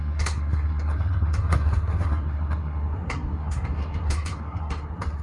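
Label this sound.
metal mechanism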